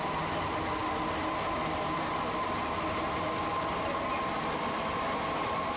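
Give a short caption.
Santiago Metro Line 2 train heard from inside the car while running underground. A loud, steady rolling rumble carries a high whine that creeps slightly up in pitch.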